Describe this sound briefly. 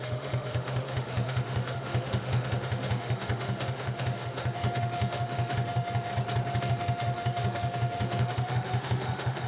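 Brother electric sewing machine running steadily: rapid needle strokes over a constant motor whine.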